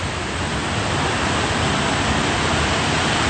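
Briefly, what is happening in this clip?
Diesel locomotive hauling passenger coaches and rumbling as it slowly approaches over the station tracks, mixed with a steady wash of traffic and yard noise.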